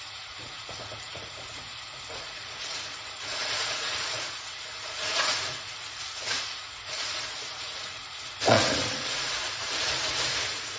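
Onions, carrots and garlic sizzling gently in a pot on an electric hotplate, swelling a little a few times, with one sharp knock about nine seconds in.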